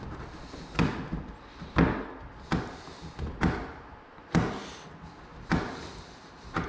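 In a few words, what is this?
cabinet panels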